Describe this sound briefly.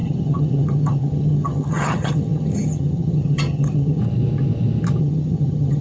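Scattered small clicks and taps from a First Gear 1/34-scale die-cast front-loader garbage truck model being handled, its front forks and a toy dumpster being worked.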